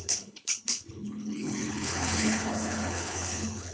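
Four or five sharp clicks, then a motor vehicle passing by, rising and fading over about three seconds.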